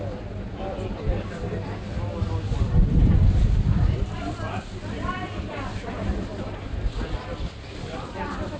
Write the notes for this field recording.
wochenmarkt, morgens im frühjahr 07, gang durch verschiedene stände, gespräche, schritte auf kopfsteinpflaster, windgeräusche, soundmap nrw: social ambiences/ listen to the people - in & outdoor nearfield recording